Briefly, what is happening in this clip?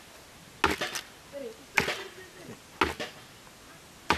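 A machete chopping into plant stalks.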